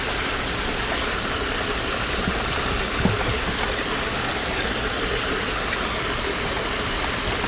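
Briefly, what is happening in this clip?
Steady, even background noise like running or trickling water.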